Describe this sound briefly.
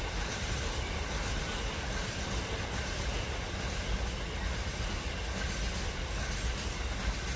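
Container freight train passing close by at speed: a steady loud rumble of wagon wheels on the rails, with a thin high tone running above it.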